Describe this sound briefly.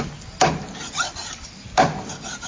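Cleaver chopping chicken on a thick wooden chopping block.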